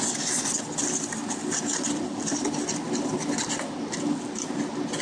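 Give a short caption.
Clear plastic blister pack handled and flexed in the fingers.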